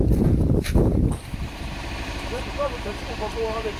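Wind rumbling and bumping on a phone microphone outdoors, with a few knocks. It cuts off about one and a half seconds in, leaving a quieter steady hum with faint distant voices.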